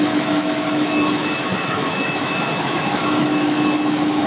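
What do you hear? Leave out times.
Power cable extrusion line running.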